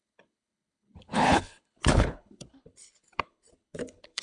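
Handling noise: two loud thuds about one and two seconds in, then a few lighter knocks and clicks, as the recording device is picked up and moved.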